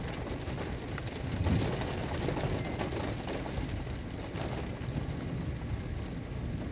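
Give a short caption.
Thunderstorm rain, a steady hiss over a low rumble.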